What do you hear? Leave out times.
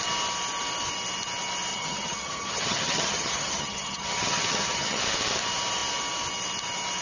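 Steady electrical buzz and hiss of a glowing neon sign, with a few thin high tones running through it and faint flickering surges now and then.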